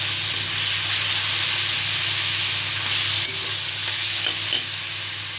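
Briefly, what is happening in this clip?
Spiced tomato masala sizzling steadily in hot oil in a pan as it is stirred with a steel spoon, which clicks against the pan a few times. The masala is frying down until the oil separates.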